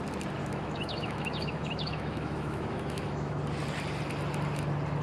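Outdoor pond-bank ambience: a steady low hum under a noisy background, with a few short high bird chirps about a half to one and a half seconds in and faint scattered ticks.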